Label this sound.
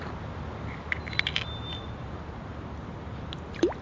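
clam shells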